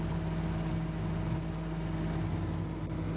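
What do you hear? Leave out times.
Small sightseeing train's engine running at a steady pace, a constant droning hum over a low rumble, heard from inside its open-windowed passenger car.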